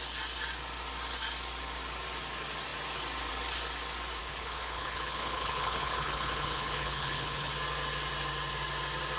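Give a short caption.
Belt grinder running with wooden knife-handle scales pressed against its abrasive belt: a steady, loud sanding rush over the motor's low hum.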